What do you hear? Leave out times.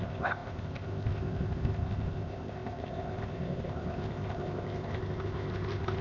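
A boat's engine running steadily at a constant speed, a continuous even hum.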